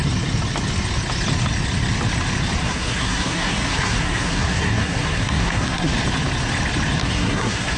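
Safari vehicle's engine running, a steady low rumble with occasional light knocks and rattles.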